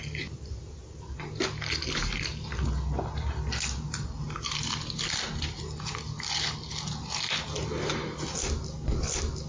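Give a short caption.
A person chewing McDonald's French fries dipped in chilli sauce close to the microphone: a steady run of small crunches and wet mouth clicks.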